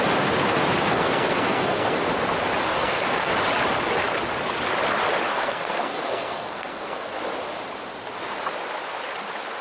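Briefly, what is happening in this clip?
Ocean waves on a beach.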